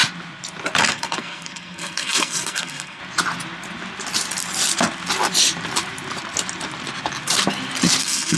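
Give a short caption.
A cardboard trading-card box being opened and its foil card packs handled and stacked: irregular crinkling, rips and sharp clacks of cardboard and foil wrappers.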